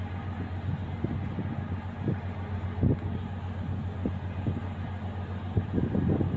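A steady low engine-like hum with irregular low rumbles, heard outdoors by the water.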